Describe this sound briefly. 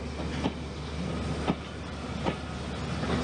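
Peppercorn A1 Pacific steam locomotive 60163 Tornado pulling away with cylinder drain cocks open: rhythmic hissing exhaust beats that quicken steadily as it gathers speed.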